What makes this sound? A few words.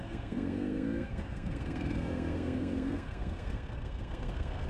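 motorcycle engine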